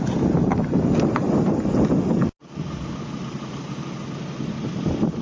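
A dark BMW 5 Series saloon driving past close by on a wet road: engine and tyre noise, with wind buffeting the microphone. About two and a half seconds in, the sound cuts off abruptly, and a quieter steady rumble follows.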